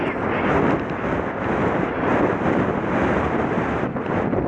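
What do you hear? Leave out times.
Wind rushing over a helmet-mounted camera carried by a galloping horse.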